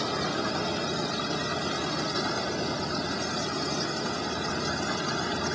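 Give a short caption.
The four nine-cylinder Wright R-1820 Cyclone radial engines of a B-17 Flying Fortress running with a steady, heavy drone as the bomber taxis away.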